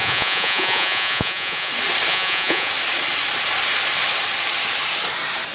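Freshwater snails sautéing in a wok with ginger, garlic and chilies, sizzling steadily, with a few light knocks of the spatula as they are stirred. The sizzle drops a little near the end.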